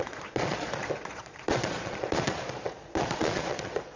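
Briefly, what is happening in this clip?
Fireworks display going off overhead: rapid runs of sharp bangs and crackling, coming in clusters with a few short lulls.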